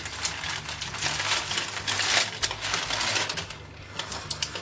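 Baking paper crinkling and rustling under the handling hands as a cheesecake is lifted on it, a dense run of small crackles that is loudest in the middle.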